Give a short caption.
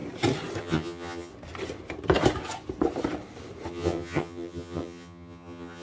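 Cardboard shipping box being opened by hand: irregular scraping, rubbing and rustling of cardboard as the box is worked open and its flaps folded back.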